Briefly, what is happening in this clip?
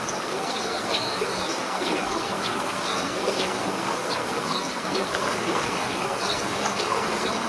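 Steady flow of river water, with many short, high chirps of small birds scattered through it.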